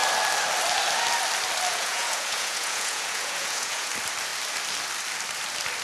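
A large indoor audience applauding, with a few voices calling out in the first second or so. The applause slowly dies away.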